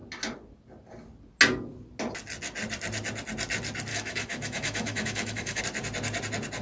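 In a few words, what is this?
scraping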